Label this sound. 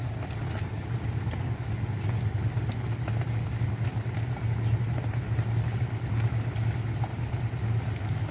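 engine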